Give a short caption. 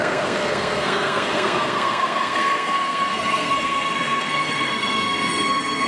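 Oslo Metro MX3000 electric train running into the station and braking to a stop: a steady rumble of wheels on rails.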